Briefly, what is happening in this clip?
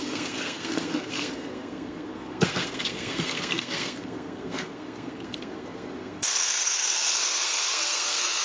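Scraping and clinking of copper winding wire being worked out of an old electric motor.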